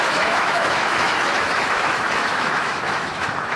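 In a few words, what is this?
applause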